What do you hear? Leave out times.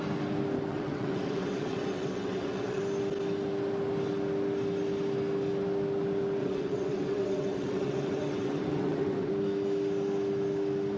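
ATC nesting CNC router running its spindle at a steady whine with two close pitches while it routes grooves in an MDF sheet.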